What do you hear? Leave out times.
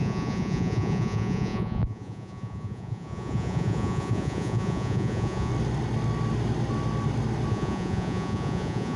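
Heavy diesel farm machinery of a silage corn harvest running steadily.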